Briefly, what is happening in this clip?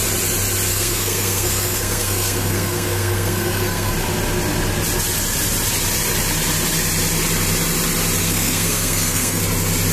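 Pressure washer running steadily: a low machine hum with the hiss of the high-pressure water jet hitting the truck's tyres and chassis. The low hum dips briefly a few times.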